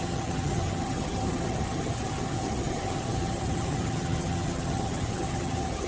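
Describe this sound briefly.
Powered-up Nakamura-Tome WT-300 CNC turning/milling center humming steadily at rest, with a constant whine over a low drone.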